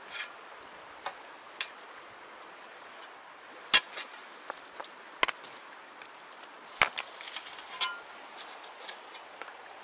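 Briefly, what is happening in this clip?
Leafy brush rustling and scraping against the camera as someone pushes through it on foot, with scattered sharp clicks and knocks.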